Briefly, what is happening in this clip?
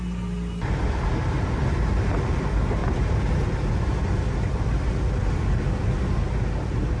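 Box truck driving at highway speed, heard from inside the cab: steady engine and road noise.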